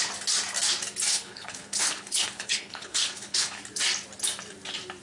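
Trigger spray bottle being squeezed over and over, a quick run of short misting hisses at about three a second, wetting a paper towel.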